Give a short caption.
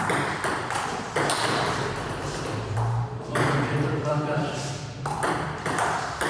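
Table tennis ball clicking off the bats and table during play, with people talking.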